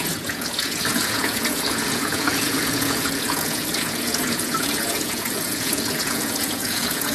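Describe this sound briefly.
Tap water running steadily into a stainless steel sink, splashing over hands as they rinse and clean small fish under the stream.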